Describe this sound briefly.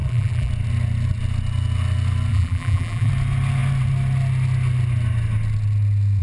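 Motorcycle engine heard from on board while riding, a steady low drone.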